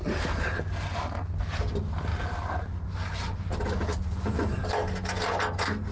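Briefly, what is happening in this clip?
Gloved hand working a large washer and bolt onto a car's thin sheet-metal underbody heat shield: irregular scraping and rubbing against the shield, with small metallic clicks, over a steady low hum.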